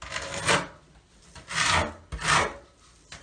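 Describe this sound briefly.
A steel trowel scraping and spreading thinset mortar on the shower tray around the drain in about a dozen short strokes.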